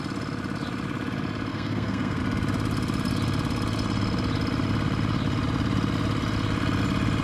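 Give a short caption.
Single-cylinder diesel engines of two-wheel walking tractors (power tillers) running steadily under load while hauling loaded trailers, growing louder as they come closer.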